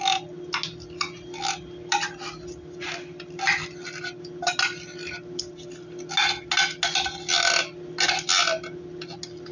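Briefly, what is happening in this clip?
Metal spoon and tin cans clinking and scraping against each other and a pot, in many short, sharp clicks, while condensed cream of mushroom soup is spooned out of the cans onto cooked spaghetti.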